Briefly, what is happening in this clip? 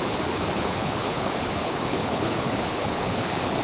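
Steady rushing of a fast-flowing river rapid.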